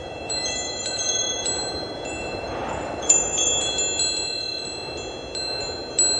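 Wind chimes ringing: clear high notes struck at uneven moments, several at once, each left to ring on for seconds, over a soft steady rushing noise.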